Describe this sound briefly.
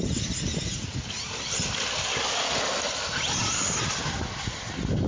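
Electric motors of Traxxas Slash 4x4 RC short-course trucks whining as they accelerate and spin their tyres.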